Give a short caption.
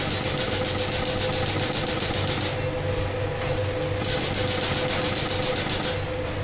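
Intracorporeal lithotripter firing on a urinary stone in three bursts.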